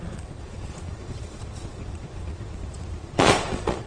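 A single sharp knock about three and a half seconds in, much the loudest thing heard, fading quickly, with a smaller knock just after it, over a faint low background.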